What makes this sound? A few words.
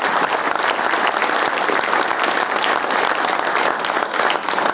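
applause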